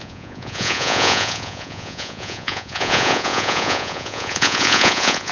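Suit fabrics rustling and crinkling as they are handled and laid on the counter, in several bursts, loudest near the end.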